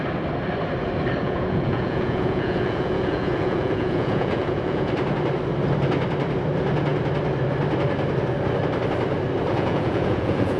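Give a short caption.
Commuter train of bilevel passenger cars rolling across a steel railroad trestle overhead.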